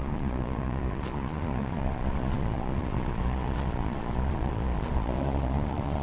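Steady low rumble of road traffic crossing the bridge overhead, with faint high ticks repeating about every second and a quarter.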